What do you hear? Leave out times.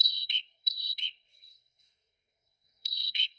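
A red-headed prenjak (a small songbird) calling.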